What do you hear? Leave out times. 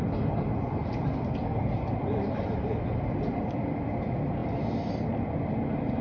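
Elizabeth line train (Class 345) running at speed, heard from inside the carriage: a steady rumble and rush of wheels on rail.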